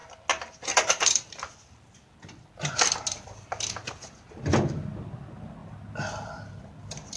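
Metal tools clicking and clinking against the engine head, with two short hisses of aerosol penetrating oil sprayed down a spark plug well to free a stuck spark plug.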